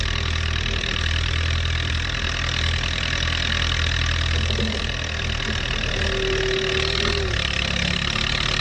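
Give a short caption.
1979 Allis-Chalmers 715B backhoe loader's diesel engine running under load while the front bucket pushes and lifts snow.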